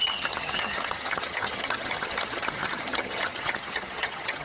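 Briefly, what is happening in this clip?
Crowd applauding in the open air.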